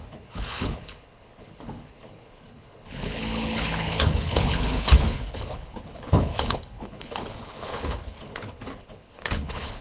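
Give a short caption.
Knocks, clatter and scraping as pieces of RV wall panel and broken wood are handled and dropped into a wooden dump trailer.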